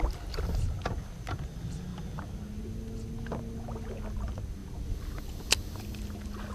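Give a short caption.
Low wind and water noise around a small fishing boat.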